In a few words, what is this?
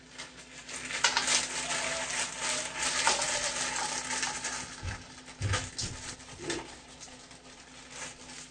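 food pouring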